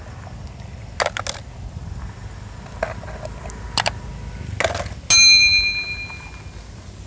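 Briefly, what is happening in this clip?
Muddy toy vehicles handled and dropped into a plastic basket.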